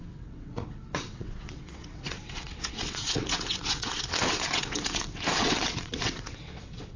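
A foil-wrapped trading-card pack being opened by hand, crinkling and tearing. A few scattered crackles come first, then dense crinkling with two loud rips about four and a half and five and a half seconds in.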